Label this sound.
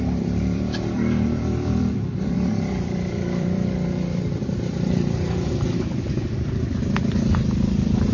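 engine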